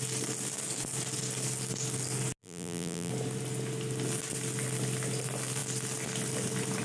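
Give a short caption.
Cut vegetables sizzling and crackling in hot mustard oil in an aluminium kadai, with more pieces added as they fry.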